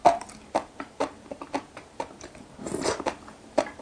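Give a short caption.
Chewing sea grapes (Caulerpa seaweed) dipped in a creamy sauce: a steady, irregular run of small, sharp crunching clicks.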